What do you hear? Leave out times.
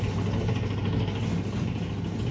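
Bakery dough mixer running: its electric motor hums steadily as the hook turns through flour, water and oil in the steel bowl.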